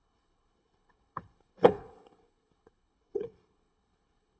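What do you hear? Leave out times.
Fuel filler door of a Hyundai Santa Fe being pushed shut, giving about six sharp plastic clicks and knocks spaced irregularly.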